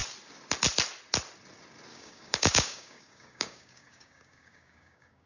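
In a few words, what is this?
firework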